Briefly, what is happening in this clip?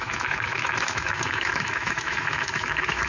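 Vegetable stew simmering in an enamelled cast-iron pot: a steady bubbling hiss with frequent small crackles.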